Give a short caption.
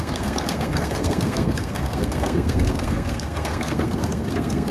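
Working deck of a pole-and-line tuna boat: a steady rumble with the hiss of the water sprays at the stern, and many sharp clicks and knocks of tuna landing and flapping on the deck.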